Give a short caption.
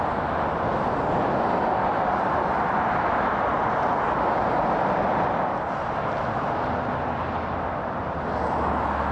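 Steady noise of motorway traffic, lorries and cars passing at speed, mostly tyre noise that swells and ebbs slowly as vehicles go by.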